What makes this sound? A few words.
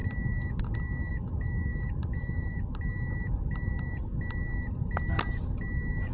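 car chime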